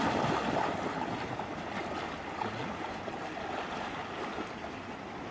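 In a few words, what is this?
dog splashing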